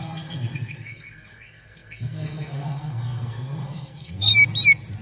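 Male greater green leafbird (cucak ijo) singing hard in an agitated, fired-up state. First comes a run of quick falling high notes, then two loud, sharp high calls near the end, which are the loudest part.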